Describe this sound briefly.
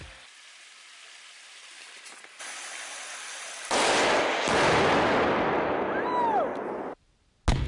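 Tannerite target detonated by a rifle shot.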